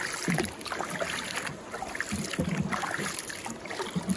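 Water sloshing and splashing around a small boat, with irregular knocks.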